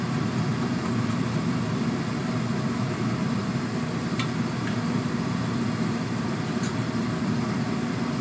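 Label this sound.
gas stove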